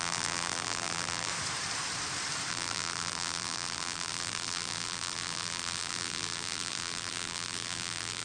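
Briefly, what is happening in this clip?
Jorge JF02 blue firework fountain (Category F1) burning.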